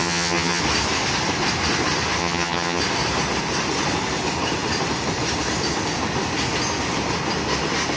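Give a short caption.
Indian Railways freight train of open steel wagons passing at close range.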